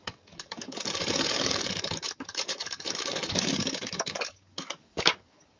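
Sewing machine stitching down a folded fabric piece in two runs, about one and a half and two seconds long, with a brief pause between, then stopping. A few sharp clicks follow.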